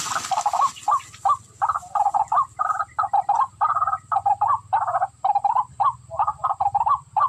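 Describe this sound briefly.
A waterhen's call.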